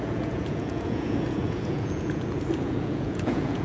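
Steady low rumble of railway station ambience, with a few faint clicks.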